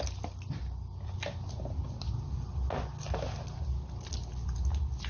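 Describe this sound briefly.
Sticky slime squeezed and stretched by hand, making irregular wet squelches with small sticky clicks and pops as it pulls off the fingers.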